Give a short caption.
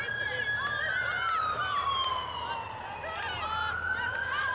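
A siren wailing.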